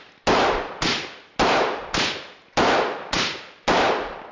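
Short-barreled bullpup rifle fired unsuppressed: eight loud shots at a steady pace of about two a second, each trailing off in echo before the next.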